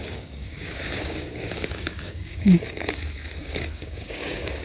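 Light crackling and rustling of dry twigs and lingonberry shrubs on a forest floor as someone moves through them, with many small scattered clicks.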